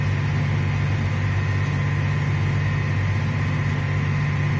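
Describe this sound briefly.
Large farm tractor's engine running steadily, heard from inside the closed cab: a constant low drone with a steady high tone on top.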